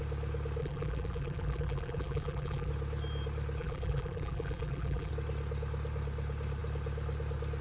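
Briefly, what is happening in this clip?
Suzuki DF140 four-stroke outboard engine idling steadily on flush muffs during its warm-up, its thermostat not yet open.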